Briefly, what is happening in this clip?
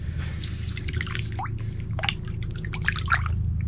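Mangrove snapper being filleted with a knife on a sheet of aluminum foil: foil crinkling and rustling with sharp clicks as the fish is cut and handled.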